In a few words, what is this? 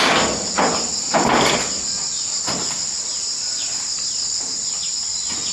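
power drill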